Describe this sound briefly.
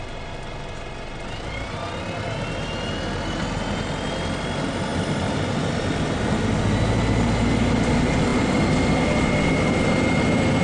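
Gillig Phantom transit bus with a Detroit Diesel Series 50 turbodiesel and three-speed Voith automatic, heard from on board as it accelerates.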